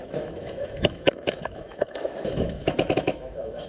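Airsoft guns firing: a few single sharp shots about a second in, then a quick rapid burst near three seconds in.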